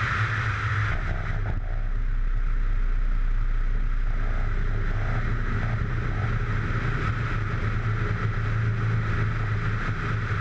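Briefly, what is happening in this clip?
Cirrus SR20's piston engine and propeller running steadily on final approach, heard from a camera mounted outside the aircraft with wind rushing over the microphone.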